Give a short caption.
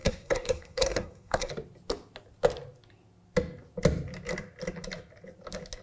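Ratcheting screwdriver clicking rapidly as rifle action screws are tightened down through the bottom metal, toward about 60 inch-pounds.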